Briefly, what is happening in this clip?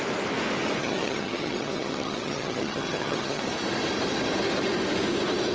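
Freight cars of a long mixed freight train (covered hoppers, tank cars, boxcars) rolling past close by: a loud, steady rumble of steel wheels on rail.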